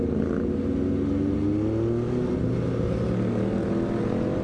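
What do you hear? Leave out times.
MV Agusta F3 three-cylinder sport bike engine heard from on board, pulling up through the gears.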